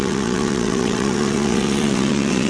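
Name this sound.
diesel generator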